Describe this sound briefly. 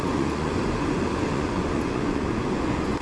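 Steady, loud rush of surf washing up the beach, with low rumbling wind buffeting the microphone.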